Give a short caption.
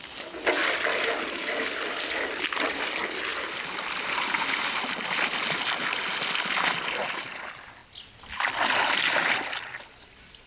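Water splashing and trickling in a large metal basin full of fish as they are stirred and washed.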